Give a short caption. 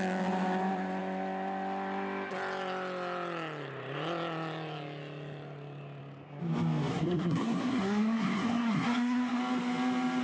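Rally car engines at high revs, unsilenced, with no voices over them.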